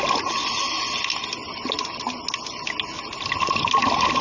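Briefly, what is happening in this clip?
Underwater sound picked up by a submerged camera.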